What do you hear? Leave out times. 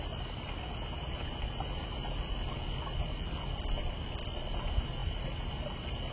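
A steady high-pitched night chorus over an even trickle of fountain water.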